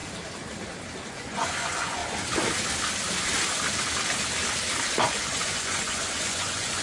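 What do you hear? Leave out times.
Water running steadily from a pipe into a concrete tank, with splashing and a few knocks as a plastic basin is handled at the tap.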